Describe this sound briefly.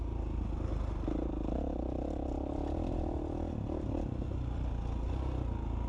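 Dirt bike engine being ridden along a rough trail.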